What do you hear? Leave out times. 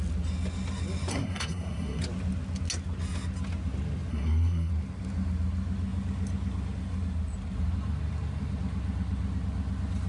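Steady low rumble of a car heard from inside the cabin.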